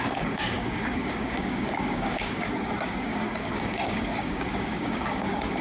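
Packaging being handled: a handful of light clicks and taps as a cardboard box insert and a plastic tray are moved and pressed, with the sharpest click about half a second in.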